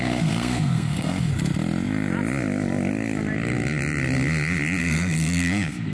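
Enduro motorcycle engine revving up and down repeatedly as the bike rides through a dirt-track course, the pitch climbing and dropping with each throttle change. It grows fainter about five and a half seconds in as the bike moves away.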